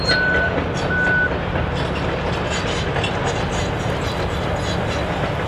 allotment, Neukölln, Berlin - demolition of Magna factory
sounds of demolition of former CD factory Magna, from a distance. the factory lies within the route of planned A100 motorway.
(SD702, AT BP4025)